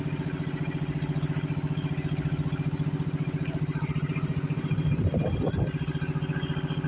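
Small engine of a motorized outrigger boat running steadily under way, with an even low pulsing beat. The engine note drops away near the end.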